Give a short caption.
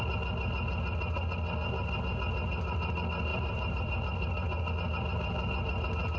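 Contact-miked garden fork with brass rods and springs, played through delay and reverb: a dense, steady drone of a strong low hum under layered sustained tones.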